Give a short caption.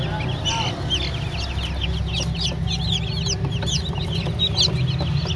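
A group of chicks peeping continuously: a dense stream of short, high peeps over a steady low hum.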